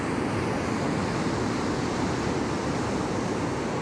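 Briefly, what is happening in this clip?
Steady rush of ocean surf mixed with wind buffeting the microphone.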